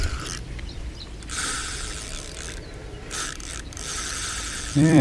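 Spinning reel whirring and clicking in four bursts with short pauses between, its gears and drag working under load while a hooked carp is played in close to the bank. A man says a short 'yeah' at the very end.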